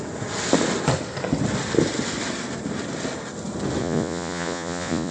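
Ground spinner firecracker (chakri) whirling on the floor: a steady rushing noise with sharp crackles and pops scattered throughout, the loudest pops about a half and one and a half seconds in.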